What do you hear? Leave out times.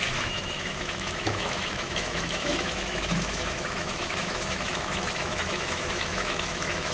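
Beef and potato curry bubbling as it simmers in the pot.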